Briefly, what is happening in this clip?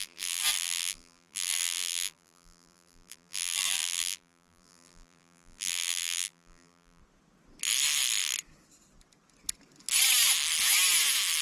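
Fly reel's drag buzzing as a hooked fish strips line off the spool.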